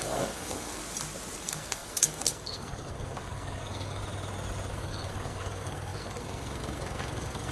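Charcoal grill crackling and sizzling under skewered mudskippers, with sharp pops. About three seconds in it gives way to a steady low hum with a few faint high chirps.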